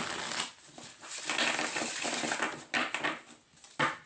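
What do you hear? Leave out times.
A tarot deck shuffled by hand.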